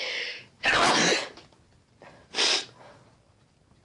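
A man sneezing, set off by something stuck in his nose: a sharp in-breath, then a loud sneeze about a second in, and a second, shorter burst about two and a half seconds in.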